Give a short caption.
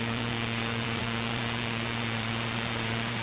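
Onboard sound of a HobbyZone Super Cub LP radio-control model plane in flight: its electric motor and propeller running with a steady hum, under a loud rush of air.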